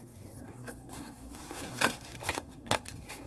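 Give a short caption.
Folded origami paper crinkling and rustling as it is pinched, creased and pressed by hand, in irregular scratchy clicks that come thicker in a few short spells.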